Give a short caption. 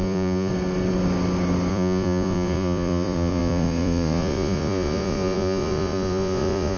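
Electric motor and propeller of a radio-controlled Korda Dethermalizer model plane running in flight, heard from a camera mounted on the airframe.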